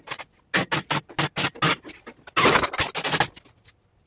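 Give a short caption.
Irregular metal clanks, knocks and rattles as a Ford Ranger 2.0 engine and transmission, hanging from a hoist chain, are pushed and shifted by hand into a car frame. The sounds come in bursts.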